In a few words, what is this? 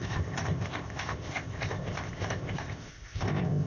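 rolling pin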